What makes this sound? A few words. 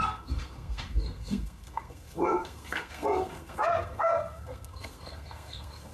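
puppy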